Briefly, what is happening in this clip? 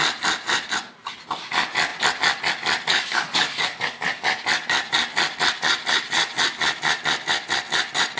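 A pug panting hard with its mouth open and tongue out.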